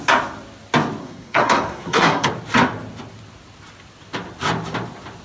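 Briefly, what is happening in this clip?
Welded half-inch rebar grid clanking against the inside of a steel hot-water-heater tank as it is lowered and set in place.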